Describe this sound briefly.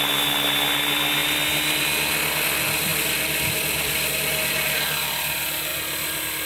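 LaHeli Sniper radio-controlled model helicopter spooling up: after a couple of short beeps.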